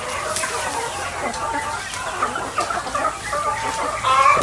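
A flock of hens clucking: many short, overlapping calls, a little louder near the end.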